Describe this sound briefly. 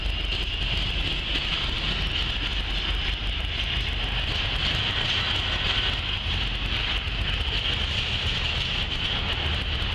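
Kansas City Southern double-stack intermodal freight train rolling past close by, a steady low rumble of wheels on rail.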